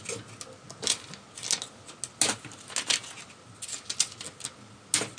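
Paper pages being torn off a tear-off daily desk calendar, with a string of short rips and rustles of paper. The sharpest come about two and a half and five seconds in.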